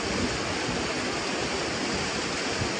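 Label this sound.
creek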